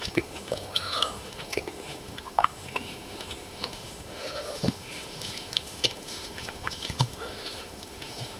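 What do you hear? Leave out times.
Close-miked eating of Kerala porotta flatbread with curry: quiet mouth chewing, with scattered short wet clicks and smacks.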